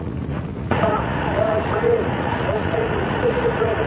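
A steady rushing noise sets in about a second in, with faint distant voices calling beneath it.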